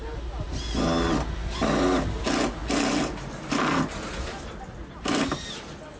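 Cordless drill driving screws up into overhead timber, run in about six short bursts of a second or less, each a steady motor whine.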